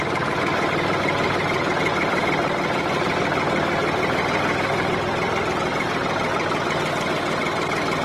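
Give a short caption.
Birds chirping in quick repeated calls.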